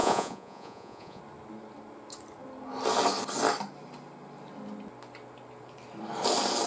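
A person slurping ramen noodles and broth from the bowl, three noisy slurps about three seconds apart, the last one the longest.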